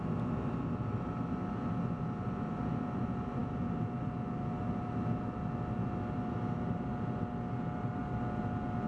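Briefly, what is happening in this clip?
NJ Transit ALP-46 electric locomotive standing at the platform with its fans and electrical gear running.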